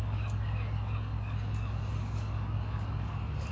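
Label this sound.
motor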